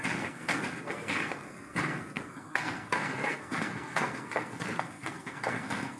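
Steel ladle repeatedly scraping and clanking against a black iron wok while fried rice is stir-fried, in quick irregular strikes over a steady hiss.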